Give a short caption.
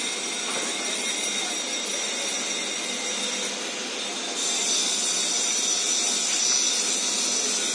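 Woodworking saw cutting wooden boards over the steady running of factory machinery.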